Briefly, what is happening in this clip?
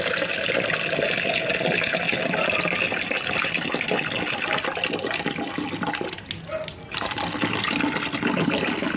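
Water running and splashing onto potted plants as they are watered.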